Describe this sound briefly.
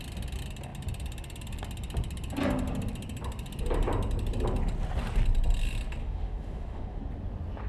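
BMX bike's rear hub ratchet clicking in a fast, even run as the wheel turns freely while the bike is handled.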